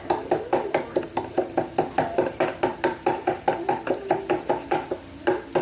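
Wooden pestle pounding black peppercorns in a wooden mortar: quick, even knocks, about four or five a second, each ringing briefly.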